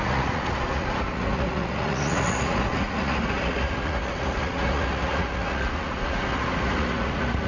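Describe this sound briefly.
Military armoured patrol vehicles and trucks on the move in a convoy.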